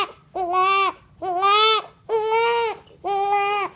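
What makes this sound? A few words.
child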